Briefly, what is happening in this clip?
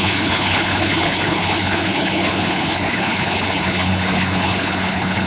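Kubota Harvest King rice combine harvester running steadily while cutting ripe rice: its diesel engine gives a constant low hum under an even mechanical whir from the cutting and threshing machinery.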